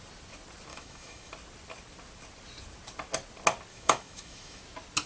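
Several short, sharp clicks and taps from hands handling a mini PC's plastic and metal case, coming in the second half.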